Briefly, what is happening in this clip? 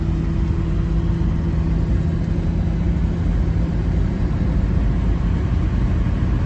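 1964 Plymouth Valiant cruising, heard from inside the cabin: a steady, nice and quiet low hum of engine and tyres.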